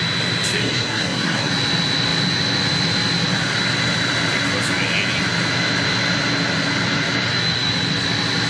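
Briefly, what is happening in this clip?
Water booster pump motor and its Fuji FRENIC-Eco variable frequency drive running, the drive varying the pump speed to hold the building's water pressure. A steady mechanical drone with a steady high whine above it.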